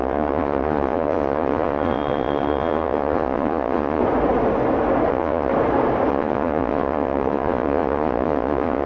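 Steady rushing background noise with no speech, and a brief faint high whistle about two seconds in.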